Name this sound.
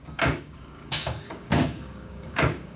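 treatment table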